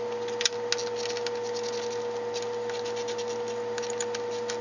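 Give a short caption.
Runs of rapid clicks from a hand ratchet wrench turning out the radiator fan's 10 mm mounting bolts, in several bursts, over a steady hum that starts and stops abruptly.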